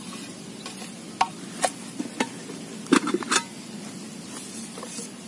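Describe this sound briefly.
Rustling through grass and undergrowth.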